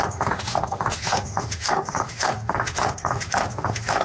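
Stone roller rocked and pressed over a flat sil-batta grinding slab, crushing chopped raw cucumber, onion and green chilli into chutney: a quick, steady rhythm of stone-on-stone knocks and scrapes.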